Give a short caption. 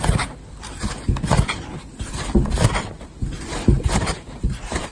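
Metal crochet hook and yarn worked by hand, making single crochet stitches: faint, irregular soft clicks and rustles.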